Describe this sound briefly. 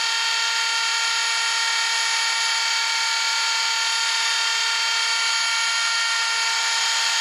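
Table-mounted electric router running steadily at full speed with a bearing-guided flush-trim bit: a high, even whine made of many steady tones.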